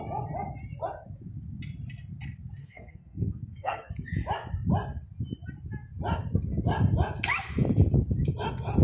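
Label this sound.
dog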